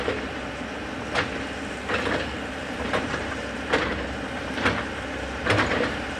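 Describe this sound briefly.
Komatsu wheeled excavator's diesel engine running steadily under digging load, while its steel bucket scrapes into earth and rock with frequent irregular sharp knocks and crunches of stone.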